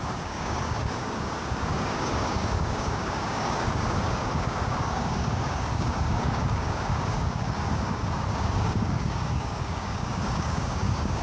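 Chevrolet Silverado hi-rail pickup's engine running steadily as it sits on the rails, with a fluctuating low rumble that may include wind on the microphone.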